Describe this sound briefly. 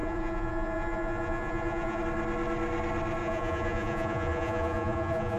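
A loud, steady, horn-like chord of several tones that holds without changing, over a low rumble.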